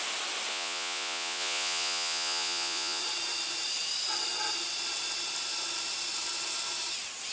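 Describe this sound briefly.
Corded electric chainsaw cutting along a curve through a thick wood slab, its motor whining steadily under load.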